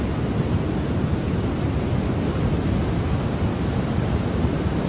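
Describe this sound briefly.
A flooding brook's water rushing in a steady, unbroken noise during a flash flood, heard through a phone's microphone.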